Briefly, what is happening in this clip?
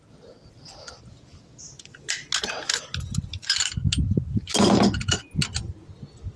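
Metal clicks and clinks of two old adjustable wrenches against a stuck quick-connect fitting and ball valve as the fitting is worked loose, coming in scattered bursts.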